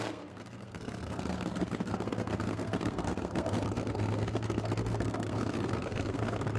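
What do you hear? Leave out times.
Supercharged, nitromethane-fuelled engine of a fuel altered drag car idling steadily.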